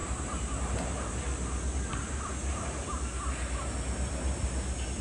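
A quick run of short, repeated animal calls, crow-like caws or barks, over a steady low rumble of wind on the microphone.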